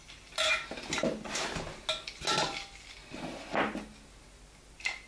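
Metal parts of an old vacuum cleaner clinking and knocking as they are handled during reassembly: about five separate knocks, the first, just under half a second in, with a brief ring.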